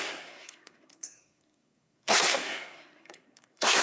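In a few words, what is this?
rifle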